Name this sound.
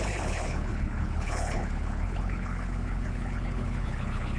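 wood chipper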